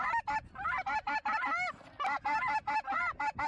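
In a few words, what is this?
goose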